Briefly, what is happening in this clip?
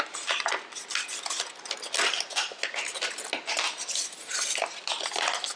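Tissue-foil origami paper rustling and crinkling as it is folded and creased by hand, with many short crisp crackles and sharp creasing strokes.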